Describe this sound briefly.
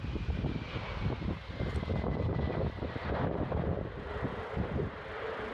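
Boeing 747 jet engines whining and rumbling as the airliner comes in to land.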